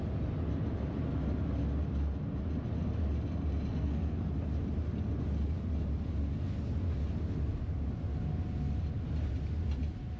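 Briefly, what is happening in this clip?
Harbour ferry's engines running steadily under way, a deep continuous rumble, with water churning in the propeller wash behind the stern.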